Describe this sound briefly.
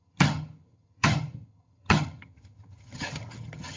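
Corded electric staple gun firing about twenty times, each shot a sharp crack, as it fastens black stair nosing strips down onto the wooden treads.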